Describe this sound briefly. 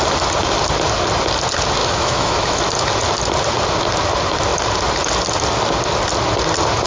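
Whitetail deer feeding on shelled corn: scattered crunching clicks and crackles over a steady hiss from a trail camera's microphone.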